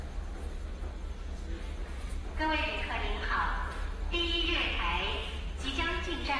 新竹火車站, Hsinchu City - walking into the Station
From the station hall, Walk into the station platform, Station information broadcast
Hsinchu City, Taiwan, 6 April 2017, ~19:00